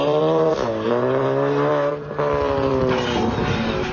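A motor vehicle's engine revving hard, its pitch climbing and then holding high, with a brief drop about two seconds in.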